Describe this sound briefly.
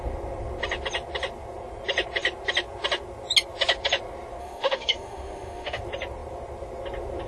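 Peregrine falcon calling.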